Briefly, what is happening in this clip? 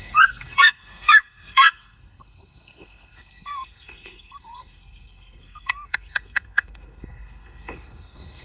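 Animal calls: four loud calls in quick succession.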